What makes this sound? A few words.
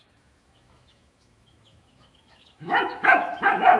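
dog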